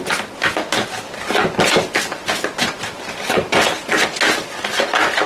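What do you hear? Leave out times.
A deck of Grand Jeu Lenormand cards being shuffled by hand.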